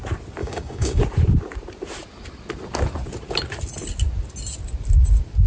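Small metallic clicks and light rattles from a .45 caliber flintlock rifle's lock being handled after a misfire, with a few low handling thumps.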